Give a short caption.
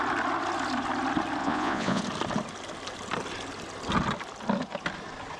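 Shallow creek water rushing and splashing as clams are rinsed in a plastic bucket held in the stream.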